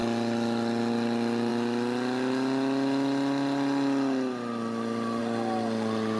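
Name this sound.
fire pump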